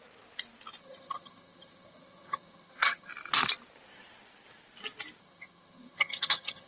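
Small plastic clicks and knocks from the broken pieces of a PlayStation 2 controller being handled, with two sharp knocks about half a second apart three seconds in and a quick run of clicks near the end.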